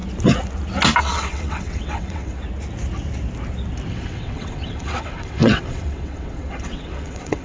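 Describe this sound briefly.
Aussiedoodle puppy barking in a few short single barks.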